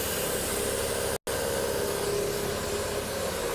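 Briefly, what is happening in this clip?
1990 Olivetti CNC horizontal boring mill running: a steady machine hum with several held tones, the deepest of them shifting now and then.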